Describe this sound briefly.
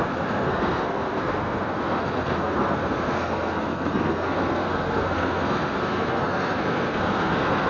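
Steady wind rush over the microphone of a camera riding on a moving motorcycle, mixed with the bike's engine and road noise.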